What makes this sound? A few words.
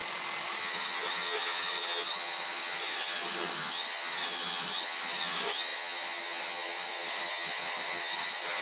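drill lathe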